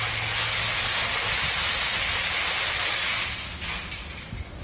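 Ice cubes rattling hard inside a cocktail shaker being shaken by hand, mixing a tea drink over ice. The shaking stops a little after three seconds in.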